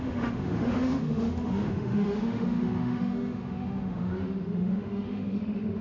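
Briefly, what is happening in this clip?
Speedway production sedan race car engines running hard on the track, the pitch rising and falling as they rev and back off.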